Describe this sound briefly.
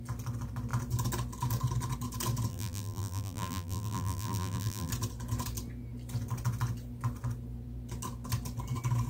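Typing on a computer keyboard: fast runs of key clicks with short pauses now and then.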